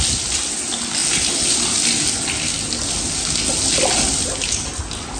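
Water trickling steadily from a soaked towel as it is twisted and wrung out.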